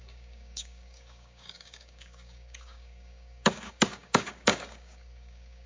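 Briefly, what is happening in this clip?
A spoon scraping and chipping at thick frost in a small freezer compartment: several short bursts of scraping with quick runs of sharp taps, over a steady low hum.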